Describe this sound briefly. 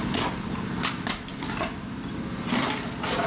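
Caterpillar 336E hydraulic excavator's diesel engine running steadily while its sorting grapple tears into a house's roof. Repeated sharp cracks and crunches of breaking roof timbers and masonry come over the engine.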